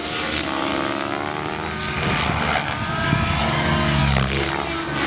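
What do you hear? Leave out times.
Radio-controlled helicopter flying, its motor and rotor sound sweeping up and down in pitch as it manoeuvres.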